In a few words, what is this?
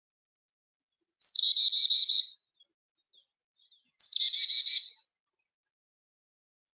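chickadee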